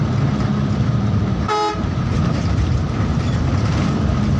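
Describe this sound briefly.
Bus running on the road with a steady engine and road drone.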